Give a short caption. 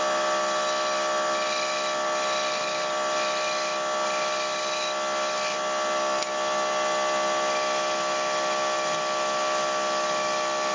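Wood lathe motor running with a steady whine while a hand chisel cuts a spinning wooden spindle, scraping and peeling off shavings.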